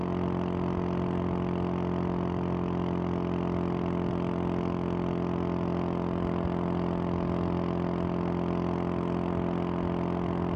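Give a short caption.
2021 Husqvarna 701 Supermoto's single-cylinder engine, breathing through a Wings aftermarket exhaust, running at a steady highway cruise with its pitch held constant.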